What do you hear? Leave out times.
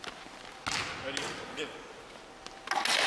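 Basketball bouncing on a hardwood gym floor: separate hard bounces at irregular gaps.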